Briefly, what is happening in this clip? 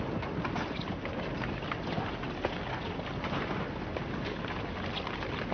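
Landslide: earth, rock and trees crashing down a hillside as a dense crackling rush full of snaps.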